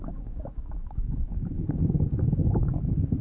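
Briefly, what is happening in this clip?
Muffled underwater rumble from a submerged action camera while snorkelling.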